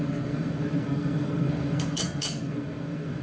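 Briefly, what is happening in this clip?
Metal ladle clinking against a cooking pot while stirring chicken in broth.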